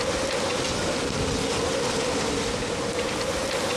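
Strong wind around a sailboat at anchor, heard from inside the cabin: a steady hiss with a constant hum and a few faint clicks.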